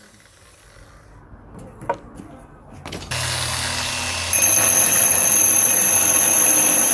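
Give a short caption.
Angle grinder fitted with a diamond core bit, drilling into a granite countertop: a loud, steady high-pitched whine.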